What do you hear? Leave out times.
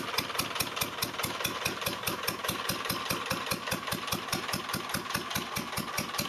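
1931 Conord F2 petrol stationary engine running steadily with an even, rapid firing beat while belt-driving a DC generator under electrical load.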